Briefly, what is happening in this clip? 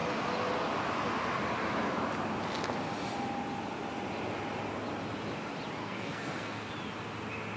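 Outdoor street ambience.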